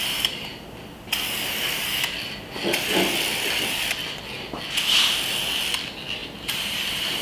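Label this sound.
spray can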